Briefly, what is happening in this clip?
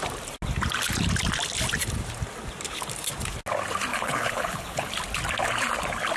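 Shallow river water running over stones, with intermittent splashing and rinsing from hands washing food in the stream.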